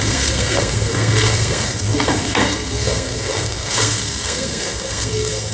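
Spatula stirring spice powders into shallots, garlic and tomato frying in oil in a nonstick pan: a steady sizzle with scraping strokes, and one sharper knock about two seconds in.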